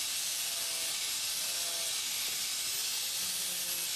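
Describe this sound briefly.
Electric angle grinder smoothing the pointy ridges off a small fiberglass part.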